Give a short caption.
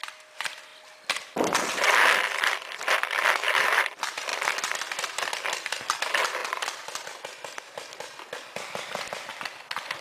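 Paintball markers firing: irregular sharp pops, often in quick runs of several shots.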